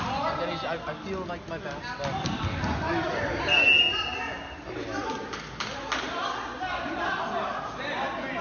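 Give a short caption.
Basketballs bouncing on a gym floor and players' shoes on the court during a basketball game, with players and spectators shouting, echoing in the gym.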